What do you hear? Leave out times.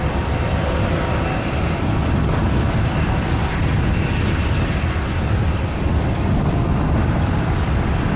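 Diesel-electric freight locomotives running at low power as a grain train creeps along slowly: a steady low engine drone with faint higher swells.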